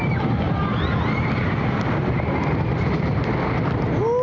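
Wind rushing over a phone's microphone and the rumble of the Python steel roller coaster's train on its track, loud and steady. Near the end a rider gives a rising-then-falling shout.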